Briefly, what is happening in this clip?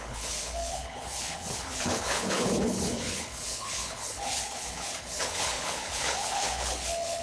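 Plastic grocery bags rustling and crinkling as they are handled, in an irregular crackle that runs throughout.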